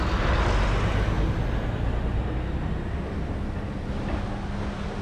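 A road vehicle passing by: a noisy rush with a low rumble that swells about half a second in and slowly fades.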